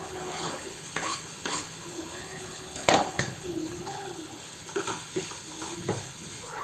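Chopped capsicum sizzling and being stirred in a pan of hot frying masala, with a few sharp knocks, the loudest about three seconds in. Under it, a wavering, voice-like tone comes and goes.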